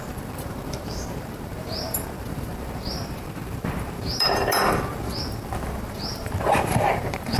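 A spoon clinks against a small glass jar about halfway through, then the knocks and rustle of a paper packet being handled near the end. Faint, short high chirps repeat throughout.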